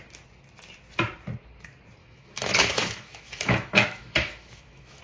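A deck of tarot cards shuffled by hand, heard as several short rustling bursts of cards sliding against each other, with brief pauses between them.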